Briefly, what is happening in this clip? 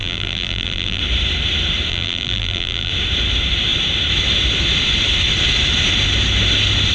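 Motorcycle riding down a mountain road, heard from on the bike: a low steady engine tone under wind noise.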